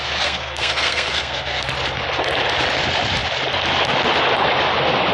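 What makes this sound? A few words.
wind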